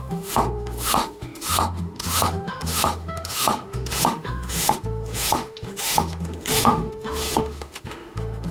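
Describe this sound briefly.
Kitchen knife chopping a red onion on a wooden cutting board.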